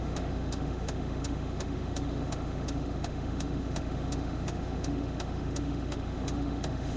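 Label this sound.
car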